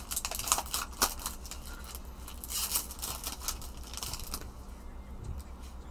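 A foil trading-card pack being torn open by hand, the wrapper crinkling and crackling in an irregular run of small crackles that thin out near the end.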